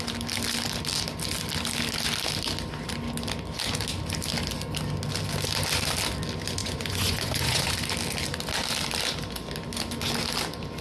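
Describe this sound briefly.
Plastic wrapping crinkling and rustling in hands in irregular bursts as baked goods are wrapped up.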